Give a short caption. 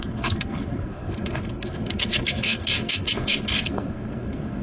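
Hands fitting a servo and plastic shoulder brackets of a robot dog together with small screws and a hex key: scattered light clicks and scrapes.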